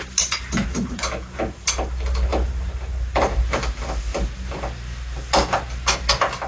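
Screwdriver working the screws of a metal door latch plate: a run of irregular light metallic clicks and taps as the tip turns and catches in the screw heads.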